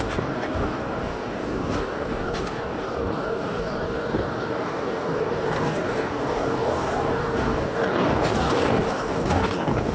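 Wind noise buffeting the microphone over a steady rush of road noise while riding a Kaabo Wolf Warrior 11 dual-motor electric scooter, with louder gusts near the end.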